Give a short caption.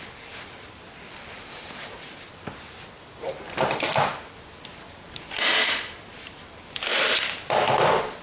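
Staple gun firing staples through upholstery fabric into a seat base.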